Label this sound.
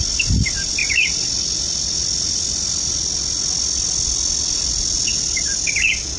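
insect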